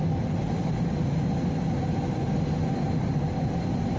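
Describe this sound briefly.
Airbus A320 cabin noise on approach: the jet engines and the rush of air make a loud, steady rumble, with a faint steady whine running through it.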